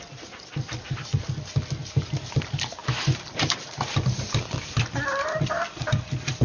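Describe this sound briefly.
Dogs licking and gnawing at blocks of frozen water holding dog biscuit and frozen vegetables, a fast irregular run of wet lapping sounds with short pauses.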